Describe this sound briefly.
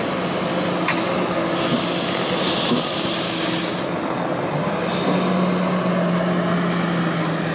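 Heavy diesel machine engine running steadily, its pitch stepping slightly up and down.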